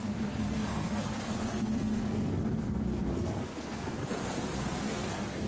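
Sportfishing boat's engine running with a steady hum, over the wash of water along the hull and wind on the microphone.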